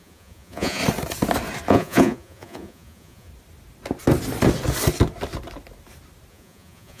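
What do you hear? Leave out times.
Cardboard retail box being handled and turned, in three bouts of rustling and scraping with sharp knocks.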